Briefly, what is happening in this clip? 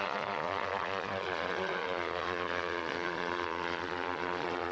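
Cessna O-2 Skymaster's two piston engines, one propeller pulling at the nose and one pushing at the tail, droning steadily as it flies by. The pitch sinks slowly as it passes.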